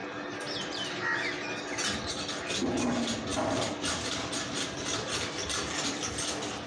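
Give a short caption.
Small birds chirping, many short chirps in quick succession.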